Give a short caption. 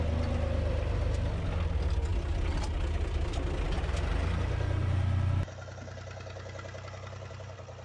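Universal U445 DT tractor's three-cylinder diesel engine running steadily while it drives a rotary tiller through garden soil. It is heard loud from inside the cab.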